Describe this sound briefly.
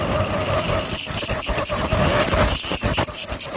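Ultrasonic dental scaler working on a dog's teeth: a steady high-pitched whine with the hiss of its water spray and irregular clicking and scraping of the tip on tartar.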